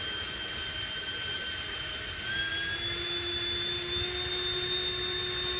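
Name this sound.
ducted fan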